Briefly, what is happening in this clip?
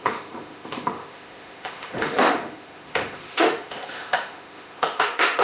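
Plastic parts of a BeoLab 3 loudspeaker's casing clicking and knocking as they are worked loose by hand: scattered sharp clicks.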